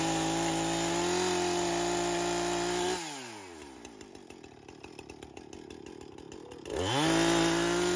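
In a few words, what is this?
chainsaw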